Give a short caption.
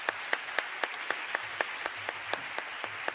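Audience applauding steadily, with a few louder, evenly spaced claps standing out.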